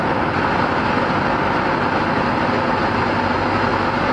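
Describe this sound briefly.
Single-engine light aircraft's piston engine and propeller droning steadily, heard from inside the cockpit together with airflow noise.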